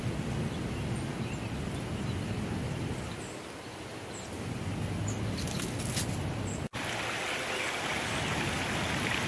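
Outdoor ambience: a steady low rumble with a few faint, short high-pitched chirps. The audio cuts out for an instant about six and a half seconds in, after which a soft hiss is heard.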